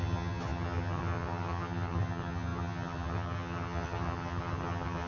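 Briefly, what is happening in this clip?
Steady outdoor background noise on a car lot.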